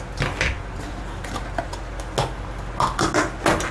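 Sharp clicks and crackles of thin plastic as lids are pried off small takeout sauce cups: a few scattered clicks, then a quick cluster of them about three seconds in.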